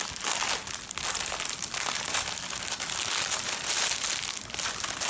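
Plastic clothing packaging crinkling and rustling in quick, irregular crackles as it is handled.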